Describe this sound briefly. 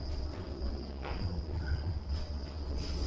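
Crickets chirping continuously at a steady high pitch, over a low background rumble.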